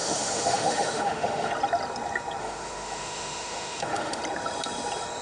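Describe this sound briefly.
Scuba diver breathing through a regulator underwater: a hiss on each inhale alternating with a bubbling rush of exhaled air, cycling slowly over a few breaths. A faint steady hum lies underneath, with an occasional sharp click.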